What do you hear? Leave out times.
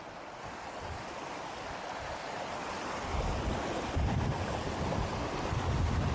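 Outdoor wind and rushing water as a steady noise that grows louder.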